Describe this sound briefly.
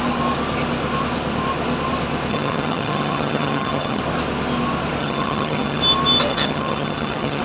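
Steady mechanical hum over a background of noise.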